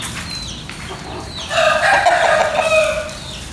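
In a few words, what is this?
rooster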